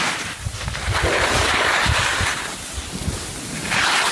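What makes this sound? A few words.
skis on snow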